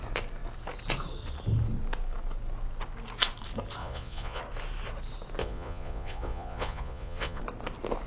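Close-miked eating sounds of a person chewing mouthfuls of chicken biryani eaten by hand: wet chewing and biting with many short sharp mouth clicks, one clearly louder about three and a half seconds in.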